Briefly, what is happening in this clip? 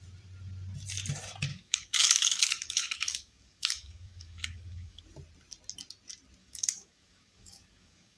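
Small hard plastic toy pieces handled and set down on a wooden table: irregular clicks, taps and light clatter.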